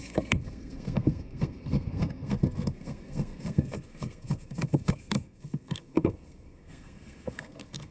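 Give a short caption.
Phillips screwdriver unscrewing the terminal screws of a motorcycle battery: scattered small metallic clicks and scrapes of the tool on the screw heads, with gloved handling noise.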